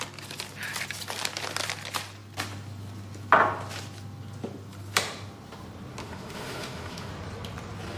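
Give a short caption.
Irregular crinkling and crackling, dense for most of the stretch.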